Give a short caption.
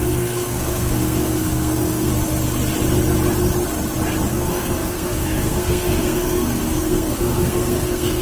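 Sandblast cabinet in use: the blast gun hissing as abrasive strikes the rusty pressed-steel toy airplane wing, stripping the rust. The hiss swells and eases in short stretches over a steady machine hum with a constant tone.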